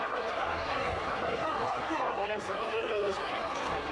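Crowd chatter in a gymnasium: many voices talking at once, with no single speaker clear, as a steady indistinct hubbub.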